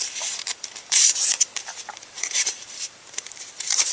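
Cardstock being handled and adhesive pressed onto it by hand: short dry papery rasps and light ticks, the loudest rasp about a second in.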